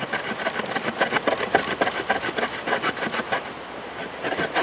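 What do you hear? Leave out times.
Saw teeth on the spine of an Aitor Oso Blanco knife cutting into a wooden branch, in quick, even back-and-forth rasping strokes.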